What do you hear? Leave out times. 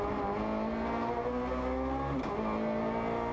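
In-cabin sound of a Peugeot 208 R2 rally car's naturally aspirated 1.6-litre four-cylinder engine driven flat out. The revs climb and fall again and again as it changes gear and brakes for corners.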